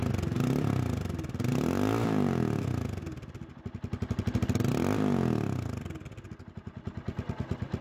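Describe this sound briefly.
TVS Apache RTR 180's single-cylinder four-stroke engine revved again and again through a new Akrapovic slip-on exhaust with its dB killer still fitted.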